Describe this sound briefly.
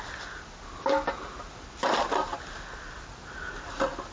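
Irregular crackling, rustling and clicking of litter and dry leaves being handled and sorted by hand.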